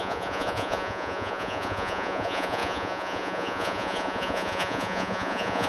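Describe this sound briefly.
Electric model train running on its track: a steady whirr of motor and wheels with scattered small clicks, slowly getting louder as the locomotive and boxcars come past.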